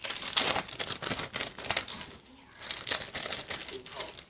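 Plastic packaging crinkling and rustling as it is handled by hand, in irregular crackles with a brief lull about two seconds in.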